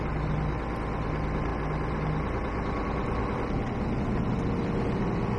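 Truck engine running steadily with a low hum, heard from inside the cab.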